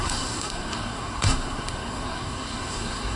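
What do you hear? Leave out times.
Handling of a laptop battery pack and its connector: a few light plastic clicks and taps.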